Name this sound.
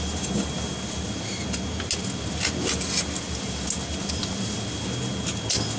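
hand tools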